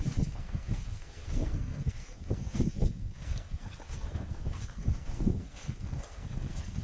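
Wind buffeting the microphone: an uneven low rumble that rises and falls in gusts every second or so.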